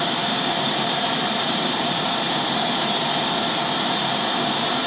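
Metal lathe turning a large workpiece with the cutting tool in the cut: a steady cutting noise with a high whine.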